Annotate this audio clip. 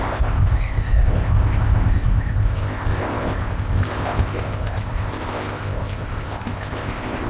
Soundscapes > Nature
Ambient recording in a lake shore. Medium wind. Some seagulls and dogs might be heard.